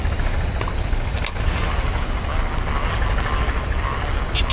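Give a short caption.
Steady, high-pitched drone of insects.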